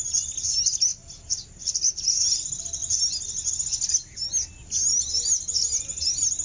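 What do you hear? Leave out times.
Small birds chirping densely and without pause in quick, high-pitched notes, over a steady high insect-like hiss.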